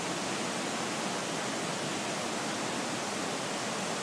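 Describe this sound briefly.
Mekong River whitewater at Khone Phapheng Falls rushing down a rocky channel: a steady, unbroken rush of falling water.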